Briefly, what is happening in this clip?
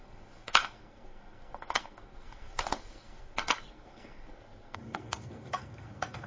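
Kitchen clatter: scattered sharp clicks and knocks of dishes and utensils being handled.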